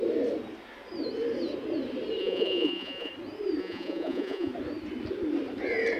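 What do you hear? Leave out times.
A flock of domestic pigeons cooing, many birds' calls overlapping in a continuous low warbling.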